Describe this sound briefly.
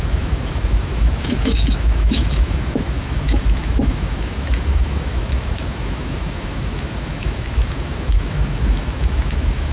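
Metal rings clicking against each other and against long fingernails as they are handled: faint, scattered small clicks and clinks.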